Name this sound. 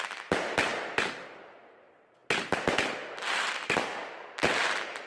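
firework cake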